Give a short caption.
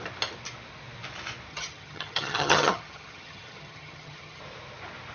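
Small handling noises: a string of light clicks and taps.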